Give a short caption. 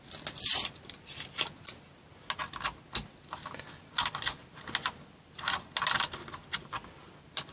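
Scattered small clicks, scrapes and rustles as hands handle coin-cell batteries, their plastic blister packaging and a multimeter's plastic battery compartment and cover.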